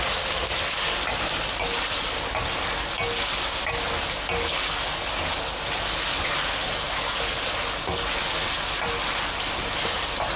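Boneless chicken pieces, chopped green onion and garlic sizzling steadily in hot oil in an aluminium wok, while a wooden spoon stirs them, its scrapes and taps against the pan giving scattered short clicks.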